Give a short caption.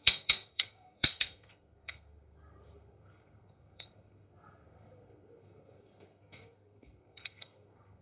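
Metal spoon clinking against a small glass bowl while stirring sauce.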